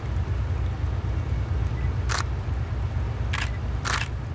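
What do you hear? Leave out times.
Distant three-section 3TE10M diesel locomotive hauling a loaded freight train under load: a deep, steady rumble from its 10D100 two-stroke diesel engines.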